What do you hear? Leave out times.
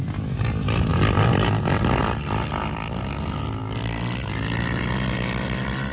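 Engines of quad bikes and dirt bikes racing past on a dirt track.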